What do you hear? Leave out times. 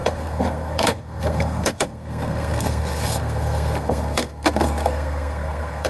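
Plastic door trim panel of a 2010 Dodge Charger being pulled off the door: a string of sharp snaps and clicks as its retaining clips let go.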